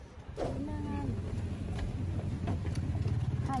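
Car engine and road noise heard from inside the cabin: a steady low rumble that starts with a cut about half a second in.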